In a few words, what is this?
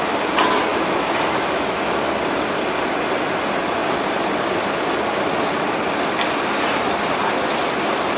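truck engine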